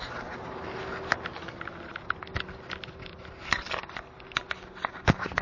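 Camera being handled and rubbed against clothing: irregular clicks, knocks and rustles, thickest and loudest near the end. Under them runs a faint steady hum from the rebuilt 5.3 L Vortec V8 idling.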